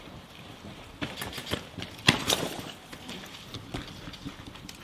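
Scattered sharp clicks and knocks of an airsoft skirmish, with a cluster from about one to three seconds in and the loudest a little past two seconds.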